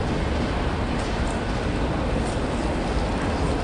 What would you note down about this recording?
Standing still pointing the pics at the entrance to security. Tascam DR40, built-in mics